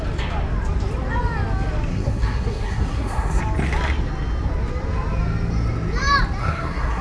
Las Palmas, Gran Canaria, at childrens playground
Las Palmas, Spain, 23 January 2017